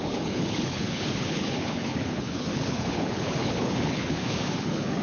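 Sea surf breaking on the beach: a loud, continuous wash of waves.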